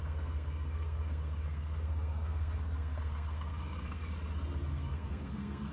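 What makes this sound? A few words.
motorcycle engine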